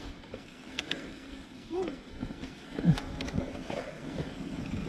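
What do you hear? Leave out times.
Giant Trance full-suspension mountain bike descending a dirt trail: a steady rumble from the tyres rolling over the ground, with frequent sharp clicks and rattles from the chain and frame over bumps.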